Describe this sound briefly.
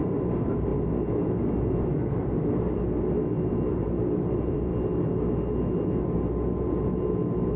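Kintetsu 1031 series electric train running steadily at speed, heard from inside the car: a loud, even rumble of wheels on rail with a thin, steady whine above it.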